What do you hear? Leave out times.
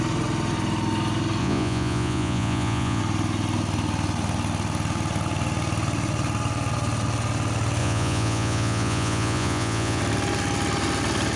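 Sakai HV60ST walk-behind double-drum roller with its engine running steadily as it compacts a dirt road.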